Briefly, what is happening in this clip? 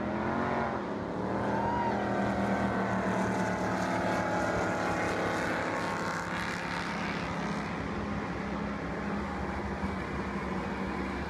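High-performance racing powerboats at full throttle, their engines running loud and steady as they speed past.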